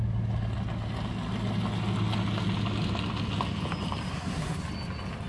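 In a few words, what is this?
engine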